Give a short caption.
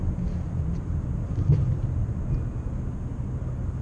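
Steady low room hum.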